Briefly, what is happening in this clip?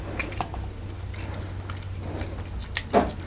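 Bangles clinking and jingling in scattered light clicks as hands squeeze ripe mangoes to press out the pulp, over a steady low hum.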